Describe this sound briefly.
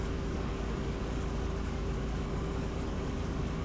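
Helicopter running steadily: a loud, constant drone with a steady hum under a wide hiss.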